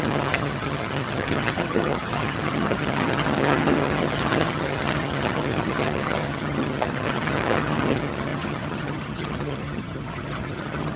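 Wind and small waves washing on the shore, over a steady low engine hum from a ship on the water.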